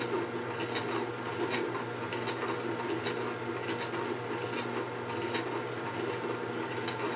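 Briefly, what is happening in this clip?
Tribest Slowstar SW-2020 vertical single-auger slow juicer running, a steady low motor hum with light irregular clicks, reading about 59 dB on a meter a foot or so away.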